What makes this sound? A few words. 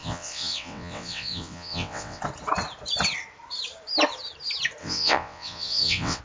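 chicken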